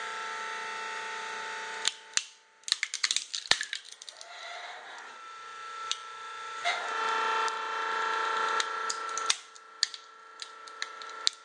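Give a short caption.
Plastic computer mouse being crushed under a press ram.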